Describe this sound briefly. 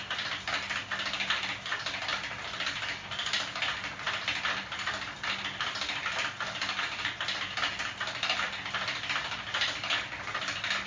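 Homemade magnet-driven 'ornithopter engine' mechanism running fast, with its bicycle ratchet and metal parts making a continuous rattling clatter of rapid clicks. A faint steady hum runs underneath.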